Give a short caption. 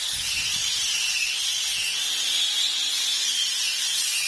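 Electric sander with a round sanding pad running steadily against a wooden plank, giving a continuous high whine that wavers slightly in pitch. It is sanding down patches of dried homemade wood filler.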